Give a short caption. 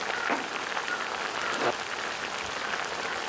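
Duck broth in a metal pot at a hard rolling boil over a gas burner: a steady bubbling, crackling hiss, with a few sharp pops along the way.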